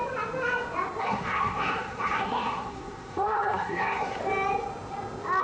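Young children's high-pitched voices speaking.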